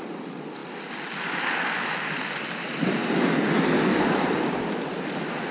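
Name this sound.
waves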